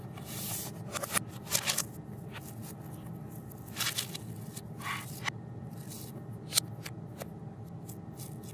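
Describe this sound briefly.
Handling sounds at a desk over a steady low hum.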